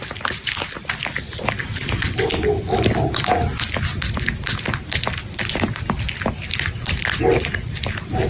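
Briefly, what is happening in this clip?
Pomeranian dog licking peanut butter off a plastic bag: many quick wet licking and smacking clicks.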